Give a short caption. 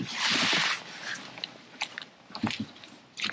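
Water sloshing and splashing in irregular bursts, mixed with sharp clicks and knocks of pole and landing-net tackle being handled.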